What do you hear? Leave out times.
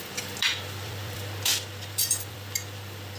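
Butter sizzling on a hot iron tava as pav buns toast, with a metal spatula clinking and scraping against the pan several times.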